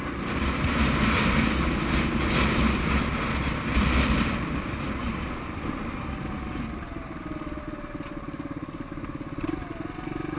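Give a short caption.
Suzuki DR200's single-cylinder four-stroke engine running at a steady low pace while the dirt bike rides a rough dirt trail.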